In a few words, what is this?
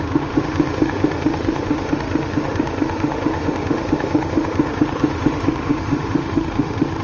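diesel engine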